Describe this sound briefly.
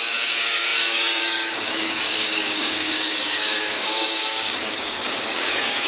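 Angle grinder with a cut-off disc running under load, cutting through the steel blade of a sugarcane machete.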